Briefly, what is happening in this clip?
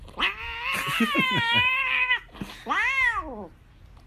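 A grey-and-white cat giving two loud meows while being fed a squeeze-tube treat.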